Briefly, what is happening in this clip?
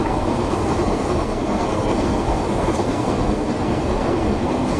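Steady rumble and rattle of a train running along the track, heard from the front of a locomotive coupled close behind steam locomotive Ab 608's tender.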